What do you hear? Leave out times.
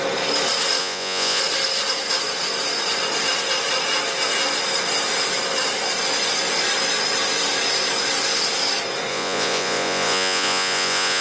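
Band saw running and cutting through pine boards: a steady rasping of the blade in the wood over the hum of the machine, easing briefly a few times between cuts.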